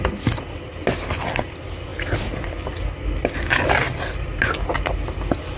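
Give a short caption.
Pot of thick ogbono soup simmering, with irregular pops and clicks from bursting bubbles, about a dozen across the stretch.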